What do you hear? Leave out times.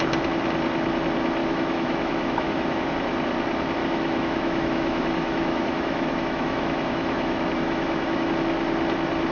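Steady hum of bench test equipment running, a constant low tone over an even fan-like hiss.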